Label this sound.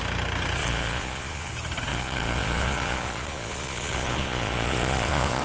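diesel engine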